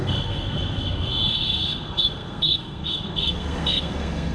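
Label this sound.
street traffic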